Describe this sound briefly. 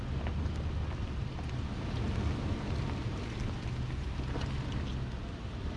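Off-road vehicle driving along a rutted dirt trail: a steady low engine and drivetrain rumble with wind buffeting the microphone.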